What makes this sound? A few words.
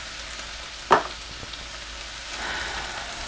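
frying food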